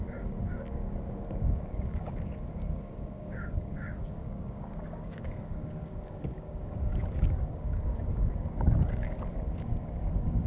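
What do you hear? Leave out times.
Kayak paddle strokes splashing in the water, with wind rumbling on the microphone.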